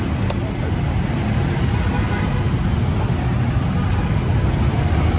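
Road traffic at a city junction: cars passing close by, a steady low rumble, with a brief click about half a second in.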